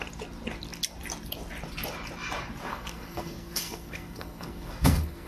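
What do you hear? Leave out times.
Close-miked eating from a stone bowl of gukbap: a spoon clinking and scraping against the bowl.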